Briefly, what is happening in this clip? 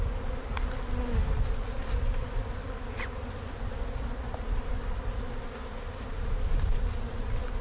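Honey bee colony buzzing steadily from an opened hive.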